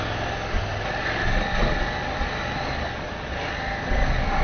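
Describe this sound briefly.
KTM 790 Adventure's parallel-twin engine running at fairly steady low revs while the motorcycle is ridden over rough, slippery dirt.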